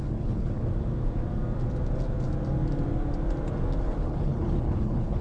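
Steady low road and tyre rumble heard from inside the cabin of a 2017 Mazda 6 on the move, with its four-cylinder engine running underneath.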